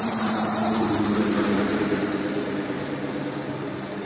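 A noisy car passing by on the street: its engine hum and tyre noise grow loudest about a second in, then fade as it drives away.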